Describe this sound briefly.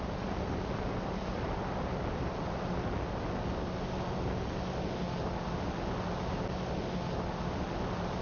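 Camera drone's motors running with a steady hum, wind rushing over the microphone.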